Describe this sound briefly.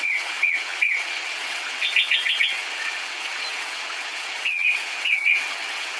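Birds chirping, short quick calls coming in scattered groups over a steady background hiss.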